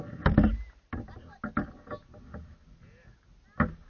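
A burst of knocks and thumps close to the microphone, loudest about half a second in, with scattered knocks after it and one sharp knock near the end.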